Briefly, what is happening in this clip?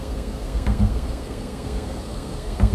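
A laptop's small cooling fan running under a full Cinebench CPU load, a faint steady hiss that is very quiet, with a couple of soft low bumps.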